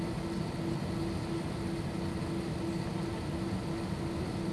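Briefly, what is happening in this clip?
Airbus A320 cabin noise while taxiing: a steady drone of the engines at low power, with a low hum and faint high whine tones.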